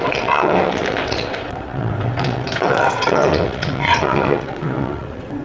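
Metal spoon scraping and clinking against a metal wok as fried battered fish-roe fritters are lifted out of hot oil, a few separate strokes over the faint sizzle of the frying oil.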